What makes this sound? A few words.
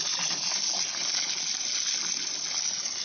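hose spray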